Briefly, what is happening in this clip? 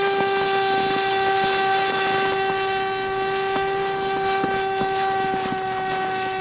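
A HobbyZone Icon RC model plane in flight: a steady whine from its electric motor and propeller.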